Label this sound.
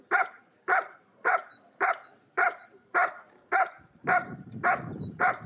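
dog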